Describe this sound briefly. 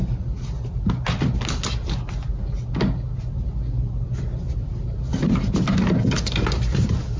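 A cat playing with a toy mouse on a wood-look floor, making scattered taps, knocks and scrapes as it bats the toy and bumps the legs of a wooden stand.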